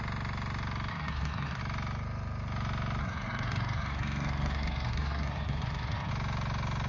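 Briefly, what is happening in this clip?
Koop diesel engine of a Rhinoceros XN 800 tracked mini dumper running steadily while the self-loading shovel scoops gravel and lifts it toward the skip.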